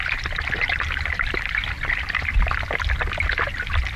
Griūtys, Lithuania, hydrophone under ice
hydrophone laying on some underwater layer of ice
1 March 2019, 15:40